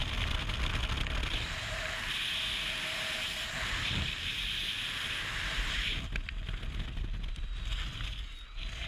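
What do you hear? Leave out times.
Skydiving freefall: steady, loud wind rush buffeting the helmet camera's microphone.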